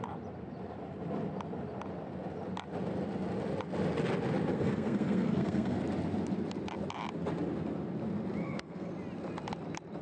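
Two soap box derby cars' hard wheels rolling on asphalt: a rolling rumble with scattered clicks that swells as the cars pass, loudest about four to six seconds in, then eases off. Spectators' voices can be heard around it.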